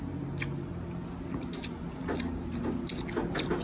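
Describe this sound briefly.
Chewing food with soft mouth clicks and smacks, irregular and scattered, over a faint steady low hum.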